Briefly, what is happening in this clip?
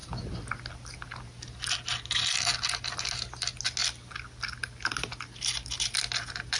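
A cat eating dry kibble, chewing and crunching in bursts of quick crunches with short pauses between mouthfuls.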